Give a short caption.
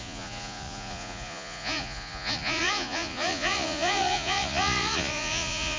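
Losi LST radio-controlled monster truck's motor revving up and down again and again as it is driven.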